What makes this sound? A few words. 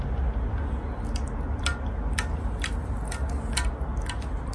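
water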